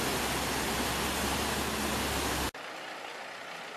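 Fast river water rushing over rocks with a bus engine running low beneath it. The sound cuts off abruptly a little over halfway through, giving way to a quieter truck engine idling.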